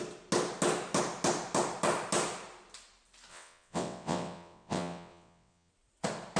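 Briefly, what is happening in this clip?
Rubber mallet tapping a large ceramic wall tile to bed it into the mortar.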